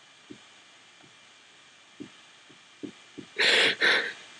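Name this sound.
breathing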